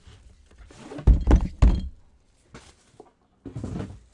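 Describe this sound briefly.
Handling noise on a tabletop: a series of dull thuds and knocks with some rustling.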